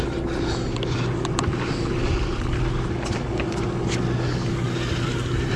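Sportfishing boat's machinery running with a steady low hum, and a few faint clicks over it.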